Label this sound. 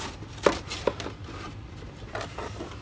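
cutting machine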